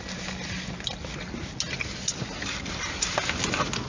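Close-up eating sounds: faint chewing and mouth noises, with a few sharp clicks, the two loudest about two seconds in.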